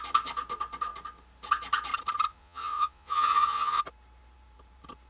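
Needle file rasping back and forth across the teeth of a small hand-cut gear in rapid short strokes, in bursts that stop about three and a half seconds in, with a few light ticks near the end. He is filing the tooth gaps wider so that the gear meshes smoothly without crunching or skipping.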